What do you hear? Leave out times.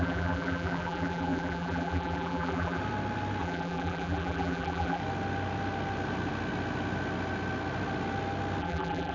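Wheat thresher running steadily while being fed sheaves, driven by a New Holland Dabung 85 diesel tractor: a constant machine hum with a high whine that wavers slightly in pitch.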